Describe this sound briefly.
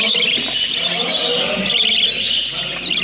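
A nest box full of young budgerigars chattering and chirping without a break: a dense, high-pitched twittering of many birds at once.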